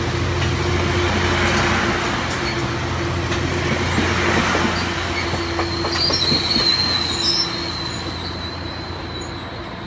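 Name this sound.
train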